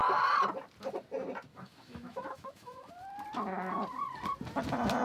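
Chickens clucking and calling, a string of separate calls with some rising in pitch; the loudest call comes right at the start.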